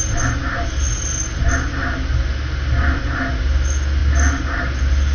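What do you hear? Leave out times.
CNC vertical mill cutting a V8 adapter plate under flood coolant.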